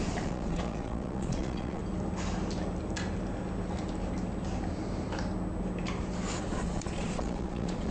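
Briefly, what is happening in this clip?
Labrador Retriever licking a plate clean: wet licking and smacking with a few sharp clicks of tongue or plate, over a steady low hum.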